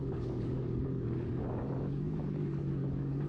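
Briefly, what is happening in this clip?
The three-cylinder four-stroke TR-1 engine of a 2022 Yamaha EX Sport WaveRunner runs steadily at low, no-wake speed.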